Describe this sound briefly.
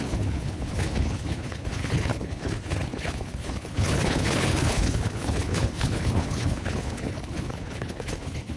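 Gusting wind battering a nylon tent.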